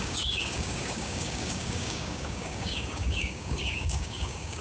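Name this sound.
bird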